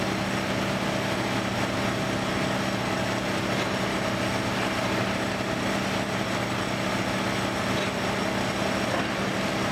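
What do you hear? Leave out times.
Tracked demolition excavator running hard with a steady engine and hydraulic drone while its attachment crunches and tears through the concrete, brick and metal of a building, debris clattering down continuously.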